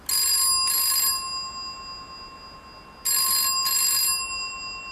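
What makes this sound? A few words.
telephone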